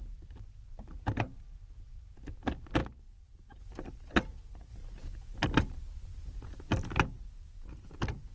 Sound effects > Vehicles
Ford 115 T350 - Gearstickwav
Mono, Ford-Transit, France, 2025, FR-AV2, Tascam, Ford, T350, August, 2003-model, Vehicle, A2WS, 2003, Single-mic-mono, Van